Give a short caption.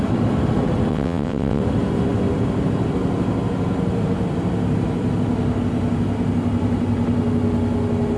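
Steady running of a heavy truck's engine with road noise.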